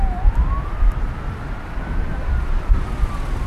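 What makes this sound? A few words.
siren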